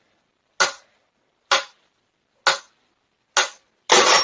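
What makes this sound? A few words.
metronome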